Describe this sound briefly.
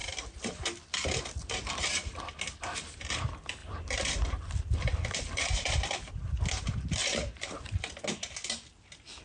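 Cheetah cub gnawing on a raw meat bone.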